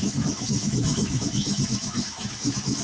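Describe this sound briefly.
Crayon rubbed hard back and forth on paper over a board.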